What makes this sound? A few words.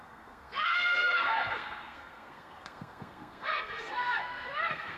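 football match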